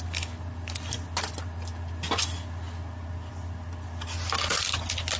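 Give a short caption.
Cardboard delivery box being opened by hand: packing tape torn off and the cardboard flaps scraping and rubbing, in a few short loud bursts.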